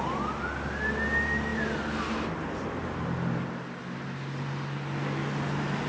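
Road traffic: vehicle engines running steadily, with a single whine near the start that rises and then falls over about two seconds.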